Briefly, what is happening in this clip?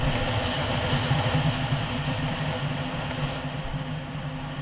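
Scooter engine running steadily while riding along.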